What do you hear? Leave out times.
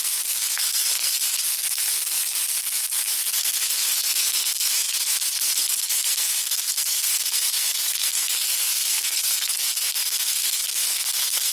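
An egg frying in a pan: a steady sizzle, thick with small crackles and pops.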